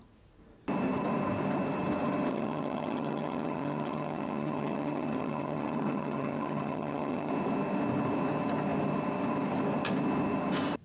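Drill press running with a steady whine as its bit drills a hole down through a knife's wooden handle scales. It starts abruptly about half a second in and stops just before the end.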